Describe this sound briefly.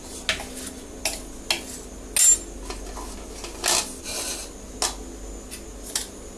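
Steel spoon scraping and tapping ground ragi flour out of a stainless-steel mixer-grinder jar into a sieve: scattered sharp clicks and scrapes.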